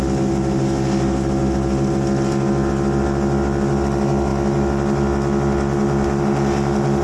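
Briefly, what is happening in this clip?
Ford Tri-Motor's three radial engines and propellers at takeoff power, heard from inside the cabin.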